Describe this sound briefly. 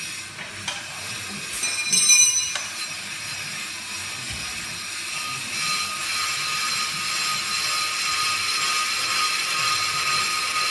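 Pro-Cut on-car brake lathe running, turning the car's hub and brake disc while its cutting tool skims the disc face to true it and cure brake judder.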